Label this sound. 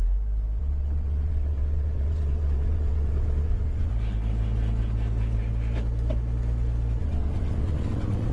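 truck engine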